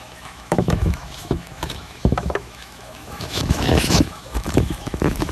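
Irregular knocks and bumps with stretches of rustling, ending in a sharp click near the end: handling noise close to the microphone as the camera is moved about.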